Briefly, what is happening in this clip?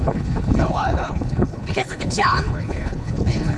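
Wind buffeting the camera microphone on an open boat at sea, a steady low rumble.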